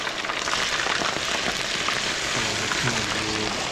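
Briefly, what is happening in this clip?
Garlic crackling quietly in hot oil in a pan.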